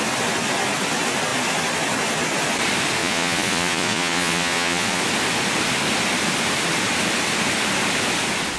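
Steady, even outdoor rushing noise with no distinct events, fading out near the end.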